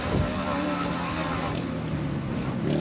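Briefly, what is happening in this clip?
Grasstrack sidecar outfits racing past, several engines revving hard with their pitch rising and falling as the throttle opens and closes.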